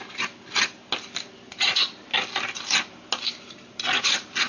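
Metal spoon scraping a mayonnaise spread across a crisp, fried corn tostada shell in a quick series of short strokes, about three a second.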